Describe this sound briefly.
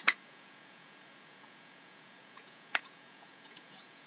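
A few light clicks and taps of the kind made while working a computer stylus or mouse.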